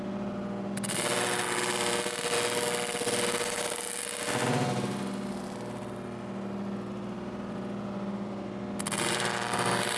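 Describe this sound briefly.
Stick (arc) welding with a 6013 electrode.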